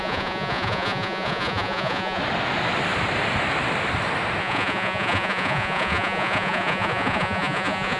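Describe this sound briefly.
River water rushing over stones and boulders in a rocky riverbed, a steady, even rush.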